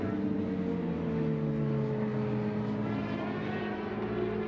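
Several racing superbike engines running at high revs, their tones overlapping; one drops in pitch over the first two or three seconds while another holds a steady note.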